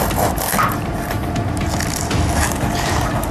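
Serrated bread knife sawing through a crusty baguette sandwich: the crust rasps and crackles under the blade. The strokes are louder near the start and about half a second in, then softer.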